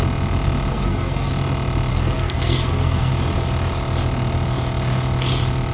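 Steady low hum of an engine or motor running, unchanging throughout, with a couple of faint soft hisses.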